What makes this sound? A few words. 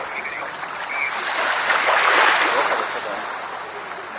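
sea waves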